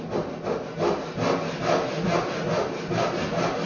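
Back saw cutting across a planed construction-lumber board to saw a tenon shoulder, in quick, even back-and-forth strokes.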